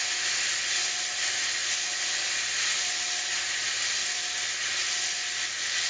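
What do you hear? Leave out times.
Small metal-working lathe running while its cross-slide tool cuts steps into a spinning wood blank. The cut makes a steady hiss, with a thin steady whine from the machine underneath.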